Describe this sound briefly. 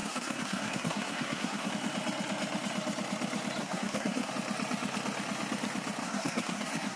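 Power tiller's single-cylinder diesel engine running steadily with a rapid, even chug.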